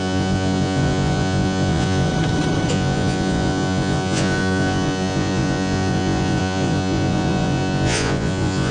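Mandrel tube bending machine running with a steady mechanical hum as it bends a tube. There are a couple of sharp clicks, and near the end a few short bursts of hiss.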